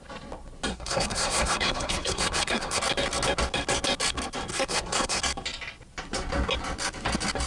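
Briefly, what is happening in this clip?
Ratchet socket wrench clicking rapidly as it runs down the bolts that fasten the drill press column to its base, in several long runs with short pauses between.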